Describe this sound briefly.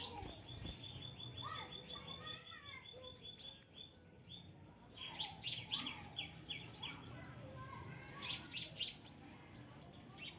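Female kolibri wulung, a sunbird, singing.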